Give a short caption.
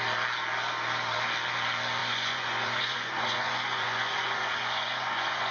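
Blue Ford farm tractor's diesel engine running flat out at steady revs, pulling a weight-transfer sled through mud, with a loud rushing hiss over the engine note.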